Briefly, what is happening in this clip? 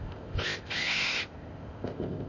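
Ridgid cordless drill-driver backing screws out of a metal lure mold.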